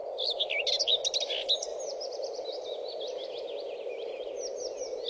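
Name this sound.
bird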